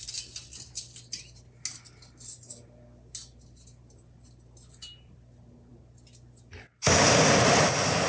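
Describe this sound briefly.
A handheld gas torch burning with a steady hiss as its flame heats the clamped joint of a brass band.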